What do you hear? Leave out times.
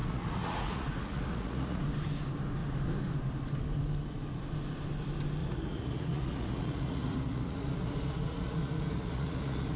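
Steady engine hum and tyre and road noise inside a moving car's cabin.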